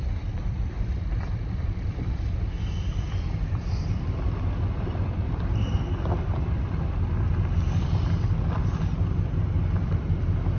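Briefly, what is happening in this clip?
Steady low rumble of a vehicle's engine and road noise heard from inside the cabin as it moves slowly, with a few faint clicks and knocks.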